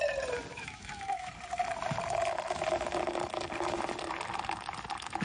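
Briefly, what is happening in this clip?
Water poured from a kettle into a metal camp mug.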